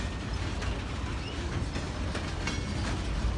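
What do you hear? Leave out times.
Freight cars, tank cars and boxcars, rolling past on the track: a steady low rumble of wheels with repeated clicks and clanks as they cross rail joints.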